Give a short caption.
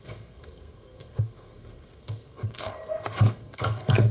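Irregular clicks, taps and scrapes of a small metal tool prying at the metal casing of an EDC16 engine control unit, ending with the cover coming free and being lifted off.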